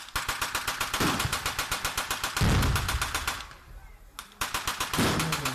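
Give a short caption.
Machine gun firing blanks in long rapid bursts.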